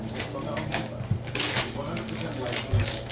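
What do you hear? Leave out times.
Trading-card packs and their box being handled: irregular rustling of foil wrappers with scattered taps and clicks.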